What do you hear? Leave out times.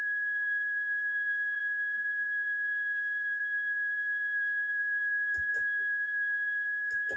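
A steady high-pitched pure tone held at one pitch throughout, with a fainter tone about an octave above it and a few faint, scattered clicks.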